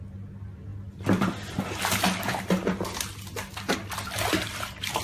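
A cat splashing and thrashing in a bathtub of foamy bath water: a run of splashes that starts suddenly about a second in.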